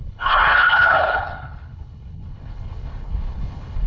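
A single long yell heard from a distance, starting about half a second in and lasting about a second and a half, over a low steady rumble.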